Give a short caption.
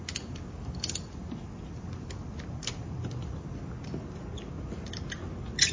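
Scattered clicks and taps of hand tools on metal as a socket on an extension is seated and a ratchet is worked on a scooter's spark plug.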